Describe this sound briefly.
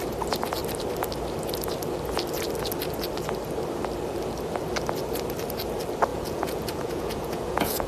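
Two sugar gliders nibbling and chewing apple: faint, soft clicks and smacks of small mouths.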